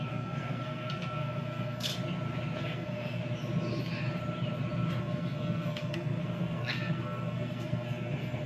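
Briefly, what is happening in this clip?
Twin-tub washing machine's wash motor running steadily, its pulsator churning sudsy laundry and water; a low hum with a steady whine over it and a few faint clicks. The machine is broken and keeps turning without stopping.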